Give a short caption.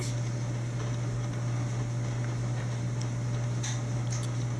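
A steady low hum, unchanging throughout, with a few faint scattered clicks.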